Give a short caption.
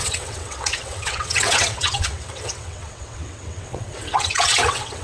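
Water sloshing and splashing in a plastic basin as two smartphones are rubbed and moved about under the water by hand, washing them. It comes in a few short bursts.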